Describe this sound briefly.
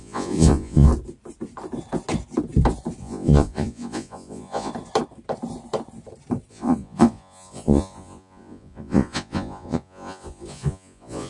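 Small Phillips screwdriver turning screws out of the plastic window catches on a motorhome window frame.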